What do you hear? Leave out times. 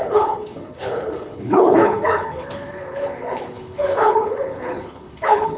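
Pit bull–type dog barking: a string of about a dozen pitched barks.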